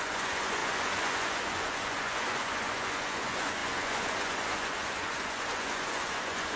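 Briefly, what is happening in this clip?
Steady heavy rain with thunder.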